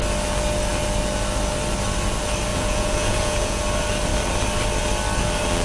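Steady electrical hum with a hiss, from the running high-pressure sodium lamp setup and its ballast while the lamp warms up.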